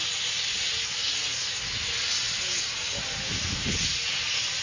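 Steam locomotive letting off steam: a steady hiss, with a brief low rumble about three and a half seconds in.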